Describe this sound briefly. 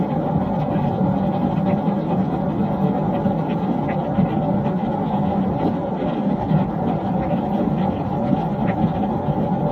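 Steady rain falling on a wooden deck: an even rush of drops with fine scattered ticks, unchanging throughout.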